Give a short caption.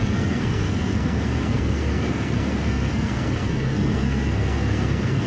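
Passenger van's engine and tyre noise heard from inside the cabin while it drives in traffic. The engine hum rises and falls in pitch as the van speeds up and slows.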